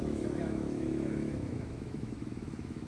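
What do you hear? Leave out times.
Street traffic noise.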